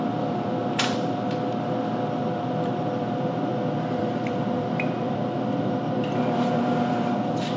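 Steady electrical and fan hum of a Branson ultrasonic cleaning system's equipment, with a constant mid-pitched tone. A sharp click comes about a second in, a few faint ticks follow later, and a lower steady tone joins about six and a half seconds in.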